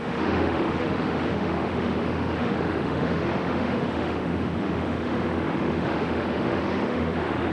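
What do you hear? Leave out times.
Wind buffeting the microphone on a moving boat, over the steady low drone of the boat's engine and the rush of water along the hull.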